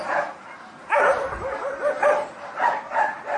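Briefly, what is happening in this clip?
Dogs barking at a distance in quick, irregular runs of barks.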